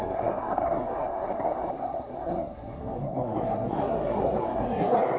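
Wind buffeting a skier's action-camera microphone while skiing downhill: a loud, steady rumbling rush that dips briefly a little after two seconds.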